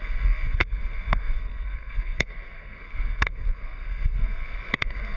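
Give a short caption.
Wind rushing over a handlebar-mounted camera's microphone and tyre rumble from a mountain bike riding fast down rocky, gravelly trail.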